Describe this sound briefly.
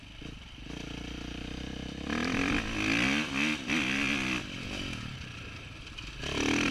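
Dirt bike engine being ridden over rough ground, its pitch rising and falling with the throttle.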